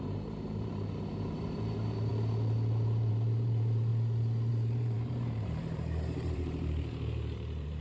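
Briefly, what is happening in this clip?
Heavy tracked armoured vehicles' diesel engines running as they drive past.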